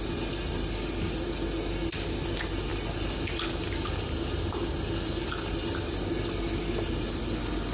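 Steady kitchen background hum with scattered light clicks and ticks, the sharpest one about one and a half seconds in.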